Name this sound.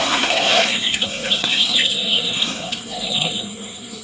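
bird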